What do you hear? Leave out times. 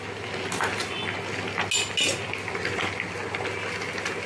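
Kitchen knife tapping and clicking on a plastic cutting board as green chillies and herbs are chopped, with a handful of irregular sharp clicks.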